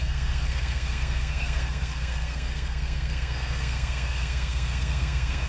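Charter boat's engine running steadily, a low rumble under the hiss of churning water in the boat's wake.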